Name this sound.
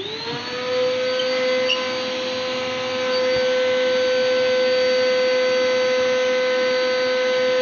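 vacuum cleaner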